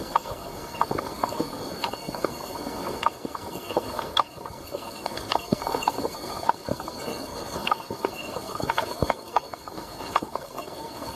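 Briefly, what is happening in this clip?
Footsteps walking on a dirt forest trail, with higurashi (evening cicadas) calling steadily behind them.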